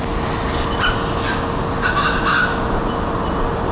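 A bird calling outdoors: a short call about a second in and a longer call around two seconds in, over a steady low rumble of background noise.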